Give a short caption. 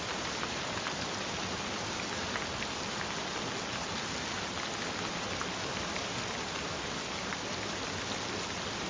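Gentle rain falling steadily: an even hiss with fine ticks of single drops.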